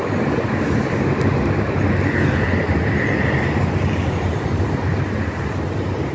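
Steady road noise heard from inside a moving vehicle: a low engine and tyre rumble, with a faint high whine briefly around the middle.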